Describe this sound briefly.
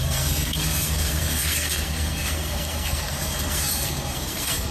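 A steady low rumble, with a few faint clicks and small eating sounds from a plastic spoon in a foam cup of chili.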